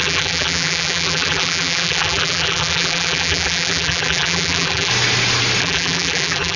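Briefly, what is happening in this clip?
Chicken leg pieces shallow-frying in about half an inch of hot oil in a pan.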